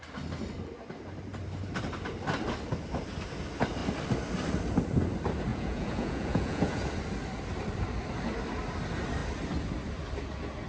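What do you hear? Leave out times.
Staten Island Railway subway train running in along the platform close by, its wheels clattering over the track.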